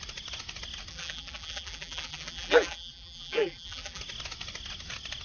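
Cricket-like insect chirring: a rapid, steady buzzing trill. About two and a half seconds in it is broken by two short falling squeaks, under a second apart, which are the loudest sounds.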